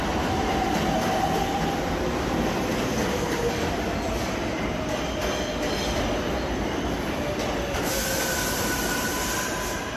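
New York City subway train of the R142 family running along the platform, with a steady rumble and a faint motor whine that slowly falls in pitch. About eight seconds in, a high wheel squeal joins.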